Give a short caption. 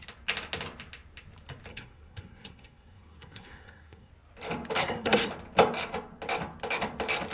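Hand screwdriver driving the mounting screws of a new washing machine drain pump.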